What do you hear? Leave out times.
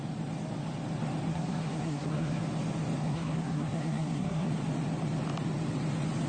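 Steady low drone of a passenger ship's engines, mixed with wind and water noise on deck.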